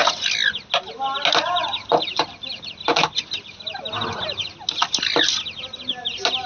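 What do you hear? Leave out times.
Gray francolin hen giving short, soft clucking calls to her chicks at the feeding dish, repeated irregularly about a dozen times, with several sharp clicks among them. A continuous high, fine trill runs underneath.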